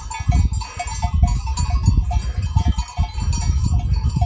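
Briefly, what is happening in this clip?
Bells on a large grazing flock of sheep clinking irregularly throughout, over a low, uneven rumble of wind buffeting the microphone.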